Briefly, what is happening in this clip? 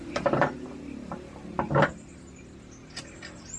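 Spare wheel and tyre being lifted and fitted onto the tailgate carrier of a Maruti Gypsy: scattered knocks and scrapes.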